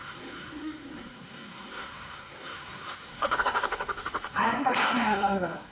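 Pots and utensils clattering in a quick run of strokes for about a second, a little past the middle, followed by a short voice falling in pitch.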